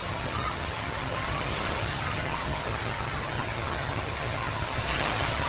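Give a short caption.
Small waves washing onto a sandy beach in a steady wash, with wind buffeting the microphone.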